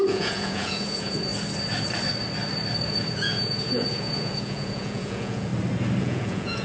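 A dog barks once, loud and sharp, right at the start, its pitch dropping. A thin, steady high-pitched whine and a low hum run on behind it.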